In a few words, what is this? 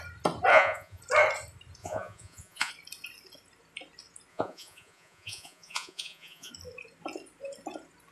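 dog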